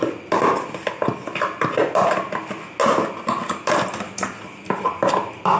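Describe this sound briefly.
A plastic ladle stirring in a steel pot of hot milk as ground rice is poured in from a plastic jug, with many irregular light taps and scrapes against the pot.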